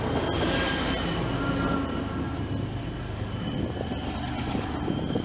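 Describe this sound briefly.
MBTA commuter rail train rolling past a station platform: a steady rumble of coaches with wheel clatter on the rails.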